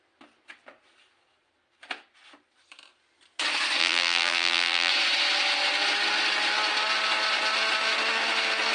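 A Vijaylakshmi mixer grinder's small steel jar knocks a few times as it is set on the base, then the motor runs loud and steady for about six seconds, grinding green chillies with a little oil and salt into a coarse paste, its pitch rising slightly, and cuts off suddenly near the end.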